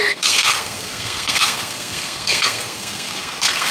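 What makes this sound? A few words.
wok stirring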